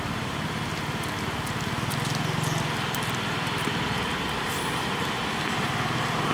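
Steady outdoor background noise with a low rumble that grows a little louder near the end, and a few faint clicks.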